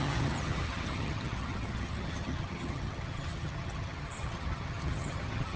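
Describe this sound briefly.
Road traffic on a wet street: a steady hiss of car tyres and engines passing by.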